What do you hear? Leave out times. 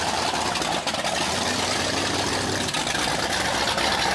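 Performance powerboat engines idling through their exhausts, one boat after another, the engine note changing abruptly at each cut from boat to boat.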